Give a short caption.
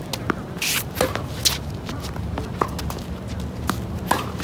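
Tennis rally on a hard court.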